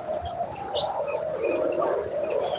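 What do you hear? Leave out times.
Forest ambience.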